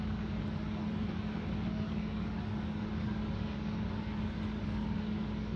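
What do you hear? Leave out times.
Steady running noise inside a DART light rail car as it rolls along the track, with a constant low hum under an even rumble.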